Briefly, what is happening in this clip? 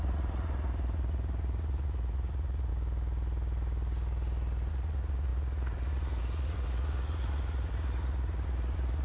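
AudioPipe TXX-BDC4-12 12-inch subwoofer in a ported box playing a 20 Hz test tone, its cone making long visible strokes: a steady, loud low drone with a buzz of overtones.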